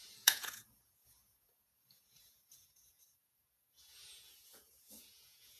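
A small makeup item being handled close to the microphone: one sharp click about half a second in, then faint scattered handling ticks and a soft breath a few seconds later.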